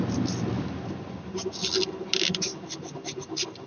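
Pencil scratching short marks onto a cardboard model-rocket body tube, a few quick faint strokes starting about one and a half seconds in.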